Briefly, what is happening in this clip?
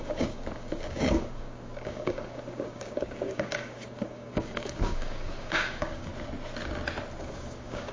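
Knife blade cutting and scraping at the packing tape on a cardboard mailing box, with scattered sharp knocks and clicks of the box and hands on the desk.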